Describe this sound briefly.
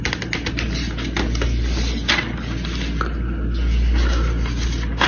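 Rustling and scratching handling noise with scattered small clicks over a low rumble.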